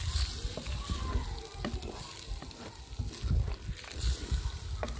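Ladle stirring green beans and potatoes in a clay cooking pot, with scattered scrapes and knocks against the pot over a steady sizzle of the curry cooking in its liquid. A low rumble runs underneath.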